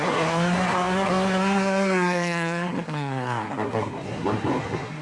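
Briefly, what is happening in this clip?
Rally car engines revving hard through a slippery corner, one car after another. The pitch climbs and drops repeatedly as the drivers work the throttle and change gear.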